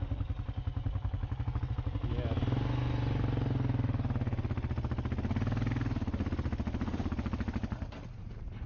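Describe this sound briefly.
Single-cylinder dual-sport motorcycle engine running at low revs on a rocky hill climb.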